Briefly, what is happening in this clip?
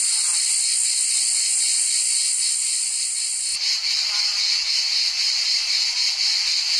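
A steady, high-pitched chorus of insects buzzing.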